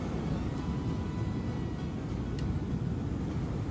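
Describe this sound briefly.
Heavy ocean surf breaking and washing up a beach: a steady, deep rush of noise, with wind buffeting the microphone.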